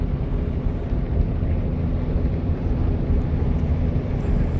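Steady low rumble of distant vehicle engines, with a faint even hum running under it.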